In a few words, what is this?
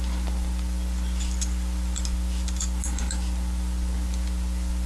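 pliers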